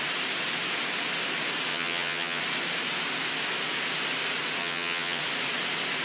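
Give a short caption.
Waterfall rushing: a steady roar of water pouring over a wide rock ledge, with no changes or other events.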